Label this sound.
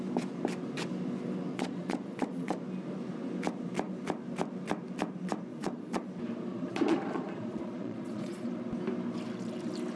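knife chopping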